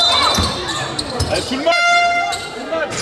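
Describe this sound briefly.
A basketball bouncing on a wooden gym floor, with voices of players and spectators echoing in a sports hall.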